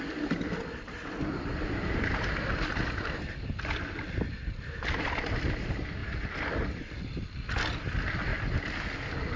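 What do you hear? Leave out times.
Mountain bike ride heard from the rider's camera: wind rushing over the microphone and the bike rattling over rough trail, with a few sharper knocks from bumps.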